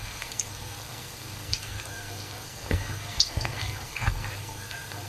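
Ring doughnuts frying in hot oil in a pan: a faint steady sizzle with scattered crackles and clicks. There are a couple of soft knocks about two and a half and four seconds in as the doughnuts are turned and lifted.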